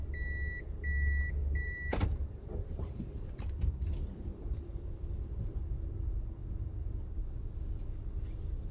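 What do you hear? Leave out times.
Keys and rustling.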